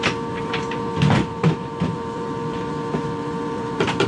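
Wooden cabin-sole floor boards lifted off the engine compartment, knocking and clattering several times, loudest about a second in and again near the end, over a steady hum.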